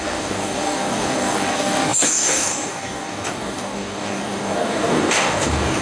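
ISB-800 blow moulding machine running through its cycle on a six-cavity polycarbonate G45 bulb-shell mould: a steady machine hum, a clunk with a short burst of hissing air about one and a half seconds in, and several metallic clicks and knocks near the end.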